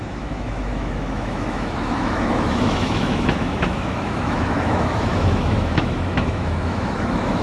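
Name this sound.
road traffic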